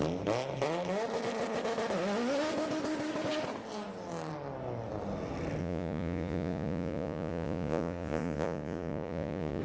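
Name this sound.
car engine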